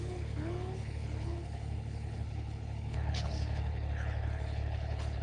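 Heavy diesel engine running steadily at idle, growing louder about three seconds in.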